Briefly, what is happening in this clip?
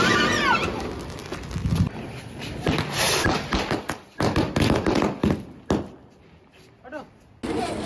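Ground fireworks.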